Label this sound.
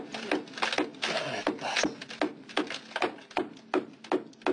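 hammer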